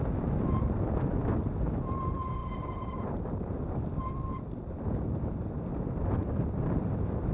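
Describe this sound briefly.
Heavy wind buffeting on the microphone of a mountain bike running downhill. Short, high, ringing squeals from the bike's brakes come through it several times.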